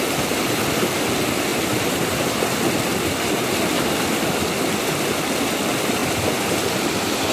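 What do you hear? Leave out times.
Shallow rocky stream rushing over a small cascade: a steady, even rush of water.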